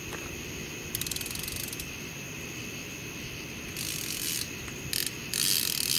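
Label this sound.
bait clicker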